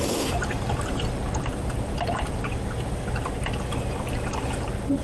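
A watercolour brush swished in a jar of rinse water, a short splashy hiss at the start, followed by scattered light clicks and taps.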